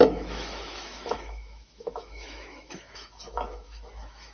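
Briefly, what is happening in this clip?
Irregular clunks, knocks and rubbing as gloved hands work a tractor's engine filters during a filter change.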